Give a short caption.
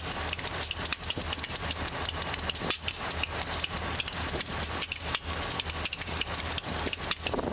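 Diesel-electric freight locomotive idling close by: a loud, steady engine rumble with constant rattling.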